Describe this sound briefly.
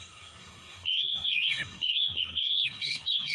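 Oriental magpie-robin (kacer) singing.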